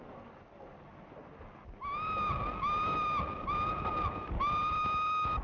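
Steam locomotive whistle sounding four blasts, three short and a longer final one, over the rumbling hiss of the running locomotive.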